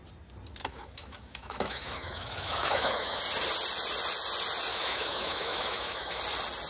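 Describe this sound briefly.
Hot aluminum casting plunged into a bucket of water, sizzling and hissing as the water flashes to steam against the metal.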